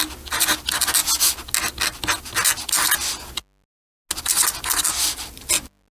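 Fountain pen nib scratching across paper in quick cursive strokes. There is a short break just before the middle, then a second run of strokes that stops near the end.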